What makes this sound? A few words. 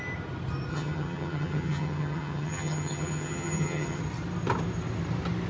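car tailgate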